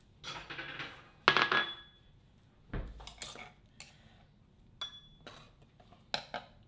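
A kitchen knife and a small ceramic bowl knocking and clinking on a cutting board and counter. There are several separate knocks and clinks. The loudest comes about one and a half seconds in with a brief ring, a dull thump follows around two and a half seconds in, and another short ping comes near the middle.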